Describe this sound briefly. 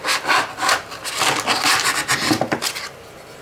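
A knife blade sawing and scraping through a plastic blister pack and its card backing: a run of irregular rasping strokes.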